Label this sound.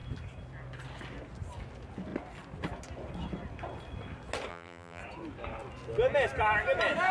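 catcher's mitt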